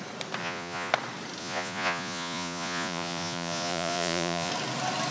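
Steady outdoor hum with a few sharp clicks and faint voices in the background, growing a little louder over the last two seconds.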